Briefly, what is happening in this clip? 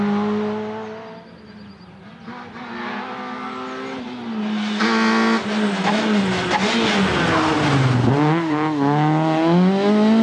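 Škoda Fabia R2 rally car's 1.6-litre four-cylinder engine running at high revs over several passes. The pitch stays high and steady for long stretches.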